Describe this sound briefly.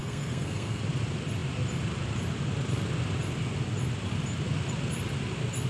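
Motorcycles and cars driving across a level crossing: a steady mix of engine and tyre noise from the passing traffic.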